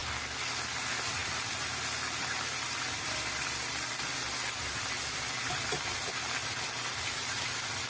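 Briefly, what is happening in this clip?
Stuffed squid sizzling steadily in hot oil in a pan, over a low hum.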